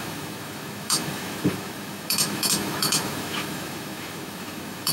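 Half a dozen sharp, scattered clicks of computer controls being worked during image editing.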